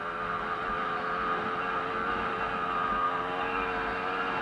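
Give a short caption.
Small 50 cc two-stroke Jawa moped engine at racing revs, heard close from on board.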